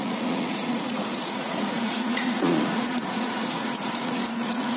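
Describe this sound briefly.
Bottle filling and capping line running: a steady hum under a constant noisy whir, with scattered light clicks and rattles of the slat-chain conveyor carrying capped plastic bottles.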